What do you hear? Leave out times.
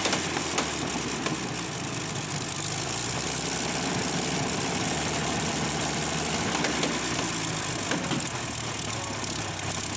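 Rolls-Royce Merlin 27-litre V12 aero engine turning its propeller on a test stand.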